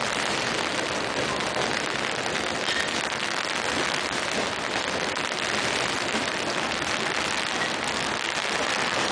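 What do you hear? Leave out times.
Heavy rain falling on an umbrella, with a freight train's cars rolling past on the rails under it, as a steady noise.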